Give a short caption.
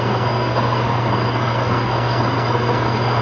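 Metal lathe running under a cut, a 3/8 in radius carbide insert turning a large spinning metal disc lubricated with cutting fluid: a steady motor hum under a dense hiss of cutting noise.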